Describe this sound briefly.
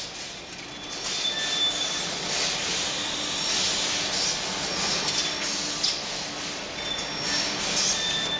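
Automatic cupcake and madeleine production line running: steady machine noise from the conveyors and units.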